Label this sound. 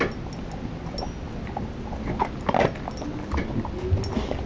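clicks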